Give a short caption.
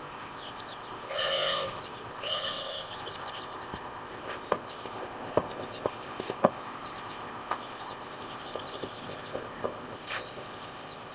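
Rolling out dough outdoors: a wooden rolling pin knocks and taps on a wooden table.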